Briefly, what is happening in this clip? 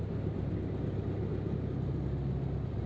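Cabin noise of a de Havilland DH84 Dragon, its twin Gipsy Major engines droning steadily through the landing approach and onto a grass strip.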